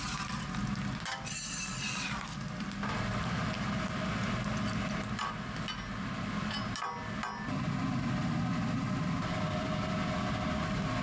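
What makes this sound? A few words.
griddle sizzle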